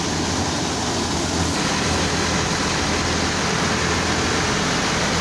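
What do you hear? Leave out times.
Tractor-driven wheat thresher running: a Massey Ferguson 375's diesel engine turning the thresher's drum through a shaft, a loud, steady, unbroken machine din with a low hum.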